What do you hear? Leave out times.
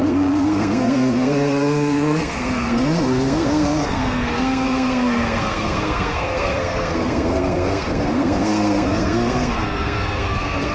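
KTM SX 250 single-cylinder two-stroke motocross engine at full riding speed. Its pitch rises and falls over and over as the throttle is opened and shut through the track's sections, heard close up from the rider's onboard camera.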